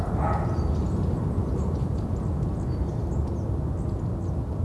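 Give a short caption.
Outdoor nature ambience.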